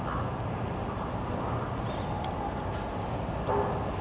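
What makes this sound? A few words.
crow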